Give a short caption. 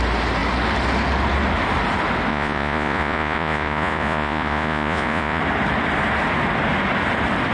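Steady road traffic noise from cars driving along a city street, swelling a little as vehicles pass.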